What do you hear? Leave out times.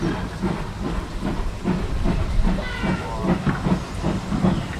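BR Standard Class 2MT 2-6-0 steam locomotive 78022 working a train of coaches.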